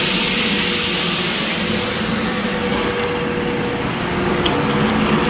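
A train running slowly: a steady rumble of wheels on rail, with a faint steady whine for a couple of seconds in the middle.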